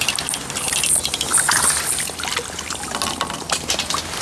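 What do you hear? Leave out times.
Light splashing and trickling of water as a small fish is brought in on a pole.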